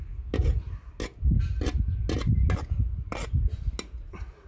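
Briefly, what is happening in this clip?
Cooking utensils handled at a metal pot of cooked rice: about a dozen irregular knocks, clicks and scrapes, such as a metal ladle against the pot.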